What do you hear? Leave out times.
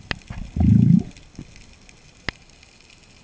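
Underwater sound through an action camera's waterproof housing: a muffled low rumble of moving water.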